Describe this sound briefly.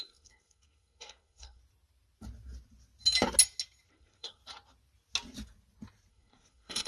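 Irregular metallic clinks and knocks of a wrench against the PCV valve and surrounding engine parts, with occasional dull thuds.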